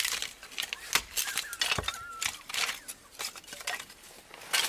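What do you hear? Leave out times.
Hatchet splitting kindling on a wooden chopping block.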